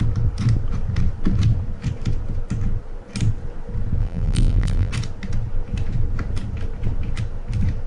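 Irregular light clicks and taps of a small screwdriver and metal reel parts as a screw is driven into a Penn International 20 fishing reel's side plate during reassembly, over a low rumble of handling.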